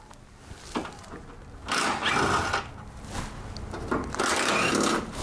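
Compact cordless impact wrench running in two short bursts, about two and a half seconds apart, spinning out pre-loosened 13 mm bolts.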